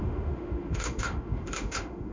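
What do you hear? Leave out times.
Hunter Baseball ceiling fan winding down after being switched off from high, its steady rush of motor and blades fading away. Pull-chain switches click several times over it, mostly in quick pairs.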